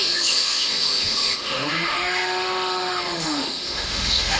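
A cow mooing: the tail of one moo as it begins, then one long moo of about two seconds starting about one and a half seconds in.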